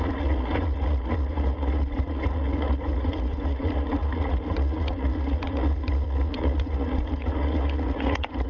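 Steady rumble of wind buffeting a helmet-mounted camera's microphone, mixed with tyre noise on wet pavement as a cyclocross bike is ridden at race pace, with one sharp click near the end.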